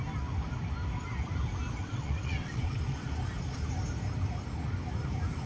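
A faint siren yelping in fast, even sweeps of about four a second, under a steady low rumble.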